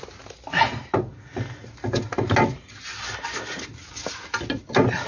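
A cast-iron brake disc knocking and scraping against the front wheel hub as it is offered up and slid into place: a handful of separate clunks, the loudest about two and a half seconds in and another near the end.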